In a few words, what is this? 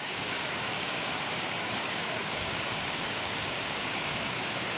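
waterfall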